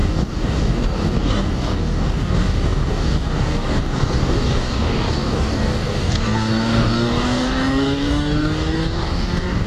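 Motorcycle engine heard from the rider's seat under heavy wind rush on the helmet camera; about two-thirds of the way in, the engine pitch rises steadily as the bike accelerates out of a curve.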